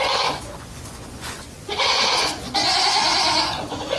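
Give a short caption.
Repeated animal cries.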